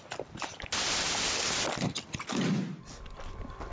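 Footsteps crunching on gravel, broken by a loud rush of noise about a second long near the middle.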